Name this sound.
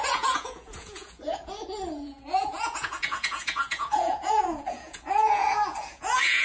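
baby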